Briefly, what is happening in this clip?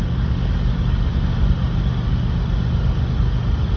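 A long freight train rumbling as it rolls away down the track, its low drone slowly fading. Crickets chirp steadily throughout.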